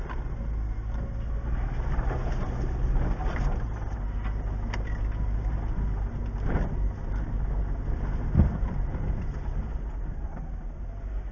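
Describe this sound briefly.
Jeep Wrangler running at crawling speed over a rough dirt trail, heard from inside the cab: a steady low engine rumble with scattered knocks and rattles as the Jeep rolls over bumps and ruts.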